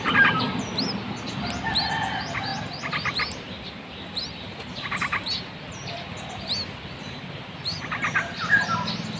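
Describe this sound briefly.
Small birds chirping.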